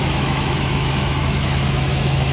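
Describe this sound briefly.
Helicopter cabin noise: the rotor and engine drone steadily, a loud, even low hum with a rushing noise over it, heard from inside the cabin.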